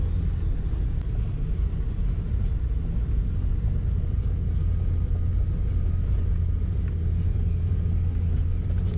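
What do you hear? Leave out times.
Car cabin noise while driving slowly on a dirt road.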